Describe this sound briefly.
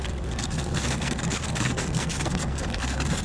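Excavator-mounted hydraulic forestry mulcher running against a diesel engine under load, its spinning drum shredding briars and brush with constant crackling and snapping of wood.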